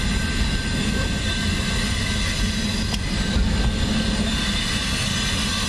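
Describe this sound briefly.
BNSF double-stack container train rolling past a grade crossing: a steady low rumble of wheels on rail, with a thin steady tone over it and a few single clicks.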